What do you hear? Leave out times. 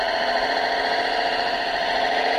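Radio-controlled New Holland model tractor driving through sand, its drive giving a steady mechanical drone that wavers in pitch.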